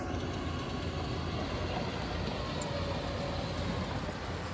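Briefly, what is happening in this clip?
Bulldozers working, their diesel engines running under load with the clatter of steel tracks, steady and loud.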